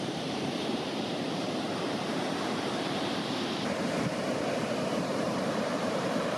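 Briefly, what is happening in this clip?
Ocean surf: waves breaking and whitewash washing up the beach, a steady rushing noise that swells and eases slightly as the sets come in.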